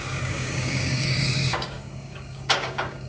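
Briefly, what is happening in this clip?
Pickup truck engine idling steadily.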